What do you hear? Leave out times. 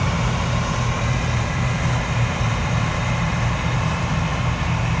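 Combine harvester running while cutting wheat: a steady engine drone under a noisy hum of machinery, growing louder as it comes closer.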